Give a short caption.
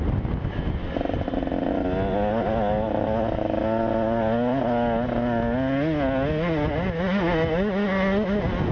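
KTM 150 XC two-stroke dirt bike engine revving hard and falling back again and again as the throttle is worked through the corners and straights.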